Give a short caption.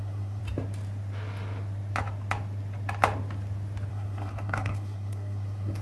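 Scattered light plastic clicks and taps as a laptop keyboard's top edge and its retaining clips are pressed and prised with a small screwdriver, over a steady low hum.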